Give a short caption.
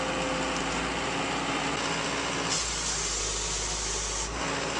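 Diesel engine of a yellow Bell wheeled logging machine running steadily under work.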